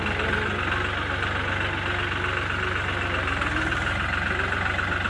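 Diesel tractor engine idling steadily, its firing beat even and unchanging.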